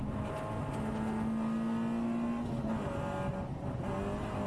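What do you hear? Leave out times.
Peugeot 205 rally car's engine, heard from inside the cockpit, running hard under load along a gravel stage road.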